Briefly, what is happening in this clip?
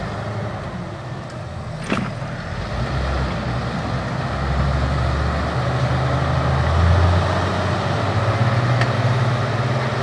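Valtra tractor's diesel engine running under load with a mounted reversible plough, its sound swelling and fading several times over the stretch.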